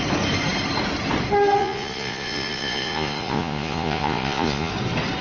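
CC 201 diesel-electric locomotive passing close by, followed by its passenger coaches rolling past, with a steady rumble and irregular clicks of wheels over rail joints. A short pitched tone sounds about one and a half seconds in, and a thin steady squeal comes in later.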